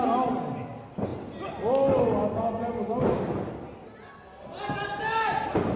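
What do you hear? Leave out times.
Wrestlers' bodies slamming onto a ring mat.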